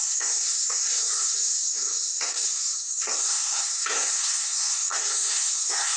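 Water chestnut paste and sugar sizzling in ghee in a nonstick kadai while a wooden spatula stirs it, with a steady sizzle and a scrape of the spatula against the pan about once a second, unevenly spaced.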